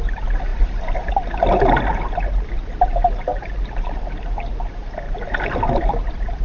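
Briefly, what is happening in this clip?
Water sloshing and gurgling heard through a submerged camera, muffled, in irregular swells.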